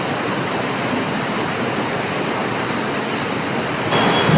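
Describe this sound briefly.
Steady, even hiss of an indoor diving-pool hall, with water sounds as a diver swims to the wall and climbs out of the pool.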